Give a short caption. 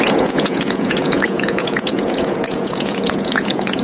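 Cornflour-coated prawns deep frying in hot oil in a wok, sizzling with many sharp crackles over a steady rush that gradually eases; the prawns are added to the oil one at a time.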